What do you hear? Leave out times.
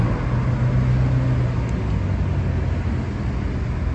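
Outdoor road traffic with a vehicle engine running close by: a steady low hum under a noisy rush.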